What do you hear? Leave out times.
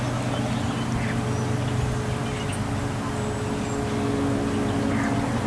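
Diesel locomotives of an approaching freight train, heard as a steady low engine drone that slowly grows louder.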